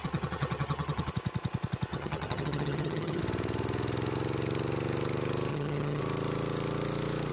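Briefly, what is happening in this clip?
Kubota GS280 single-cylinder four-stroke gasoline engine driving a high-pressure water pump, running steadily along with the hiss of the pump's water jet.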